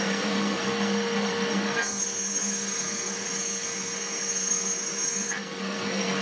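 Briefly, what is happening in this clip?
Spindle of a home-built CNC milling machine turning at 12,000 rpm while a 6 mm four-flute end mill takes a light finishing pass through C45 steel: a steady whine with the hiss of cutting.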